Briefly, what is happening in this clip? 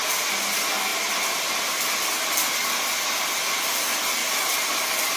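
Graco airless paint sprayer in use: a steady, even hiss of paint spraying from the gun's tip under high pressure, with the machine running.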